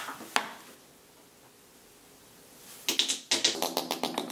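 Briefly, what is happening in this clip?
Flarp noise putty being pushed down with a finger in its plastic tub, letting out a rapid, buzzing fart-like noise.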